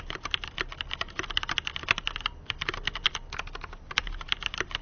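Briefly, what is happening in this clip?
Steady typing on a Leopold FC750R PD mechanical keyboard with Cherry MX Black linear switches and thick double-shot PBT keycaps. A continuous stream of key strikes, with a few short pauses.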